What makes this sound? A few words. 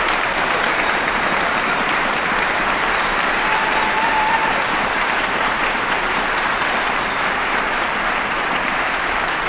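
applause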